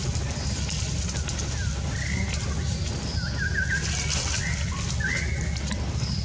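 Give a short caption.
Outdoor ambience.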